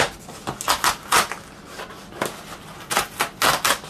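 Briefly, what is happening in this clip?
Packaging being torn and peeled off a vinyl record by hand.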